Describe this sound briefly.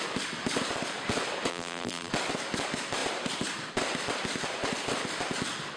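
Aerial fireworks going off in a continuous barrage.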